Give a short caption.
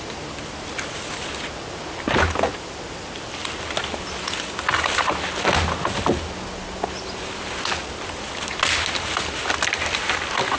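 Dry dead pine branches and poles snapping and knocking together as they are handled and broken. About five loud sharp cracks come at irregular intervals, with smaller crackles and clicks between them.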